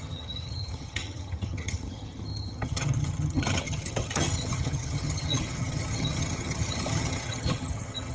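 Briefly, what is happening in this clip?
Pedal-powered rail bike rolling along steel rails: its wheels rumble on the track.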